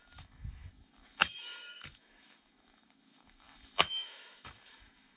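Two hard over-strikes of a Cold Steel pole axe's shaft against a metal post, about two and a half seconds apart. Each is a sharp crack with a short metallic ring.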